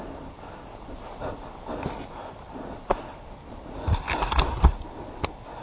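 Close handling noise: faint rustling, a sharp click past the middle, then a cluster of low thumps and knocks near the end as the stopped rider handles his goggles with gloved hands. No engine is heard running.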